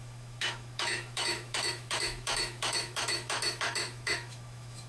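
Hand hammer striking a handheld forging tool held on red-hot steel, setting down the brow of a forged bear's head: a quick run of about fourteen light, even blows, about four a second, that stops a little after four seconds in.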